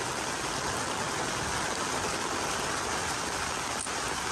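Heavy rain pouring steadily, falling on an umbrella held overhead and on a wet paved lane.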